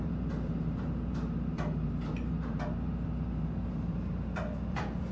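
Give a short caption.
Footsteps and light knocks on steel deck plating inside a ship's machinery space, an irregular run of short clicks over a steady low hum.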